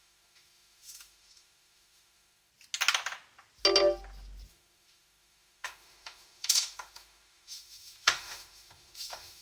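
Hilti TE12S hammer drill and its chuck parts being handled on a workbench: scattered clicks, knocks and rattles, with a short ringing metal clink about three and a half seconds in.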